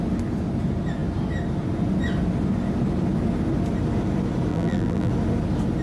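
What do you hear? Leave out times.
Steady running rumble of an electric passenger train heard from inside the carriage.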